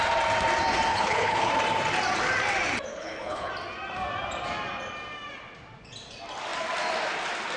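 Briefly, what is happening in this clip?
Game sound of a basketball game in a gym: a basketball bouncing on the hardwood floor amid players and spectators calling out, echoing in the hall. The sound changes abruptly several times, as if from edits between plays.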